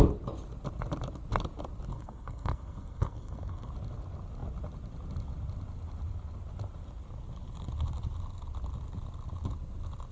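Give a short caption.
Battery-powered 3D-printed model roller coaster train running along its plastic track, heard from on board.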